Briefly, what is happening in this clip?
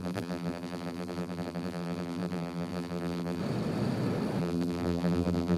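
Steady cabin noise inside an Airbus A380 in flight after take-off.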